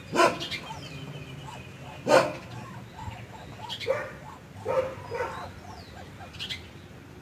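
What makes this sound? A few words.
animals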